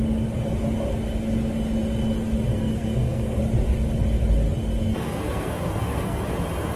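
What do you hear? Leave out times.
KC-135 Stratotanker's F108 turbofan engines heard from inside the cabin: a loud, steady rumble with a droning hum.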